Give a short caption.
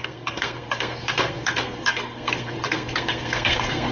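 Wire potato masher mashing boiled broccoli and cauliflower with butter in a stainless steel pot.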